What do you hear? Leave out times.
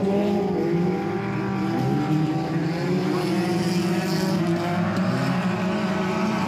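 Several dirt-track race cars' engines running together as they circle the oval. The sound is loud and steady, with overlapping engine notes that rise and fall slightly.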